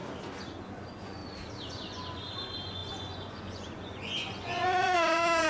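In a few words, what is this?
birds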